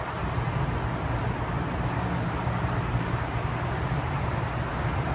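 Night insects calling: a steady high-pitched trill throughout, with short higher chirps every couple of seconds and a fast run of rapid pulses in the middle, over a low steady rumble.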